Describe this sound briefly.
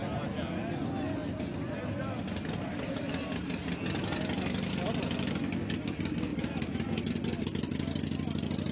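A motorcycle engine running at idle, a steady rapid pulse, under the chatter of a crowd.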